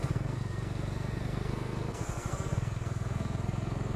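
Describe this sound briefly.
Motorcycle engine running while riding.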